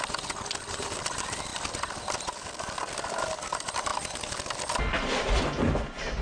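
Rapid crackling and scraping of foam flotation blocks being cut and torn out of a small boat's hull. About four and a half seconds in it gives way to duller knocks as a block is lifted out.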